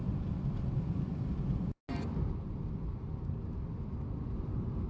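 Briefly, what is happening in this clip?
Steady low rumble of road and wind noise from a moving car.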